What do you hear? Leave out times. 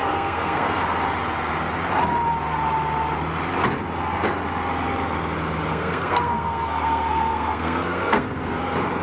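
Kubota MU4501 4WD tractor's four-cylinder diesel engine running hard under heavy load as it strains to pull a loaded trolley bogged in deep mud.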